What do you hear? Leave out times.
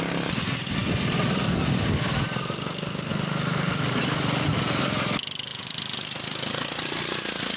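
Racing ride-on lawn mower engines running hard, their pitch rising and falling as the mowers speed up and slow down.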